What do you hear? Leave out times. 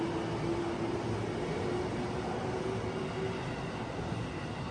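Electric commuter train, a JR Nambu Line set, running close below.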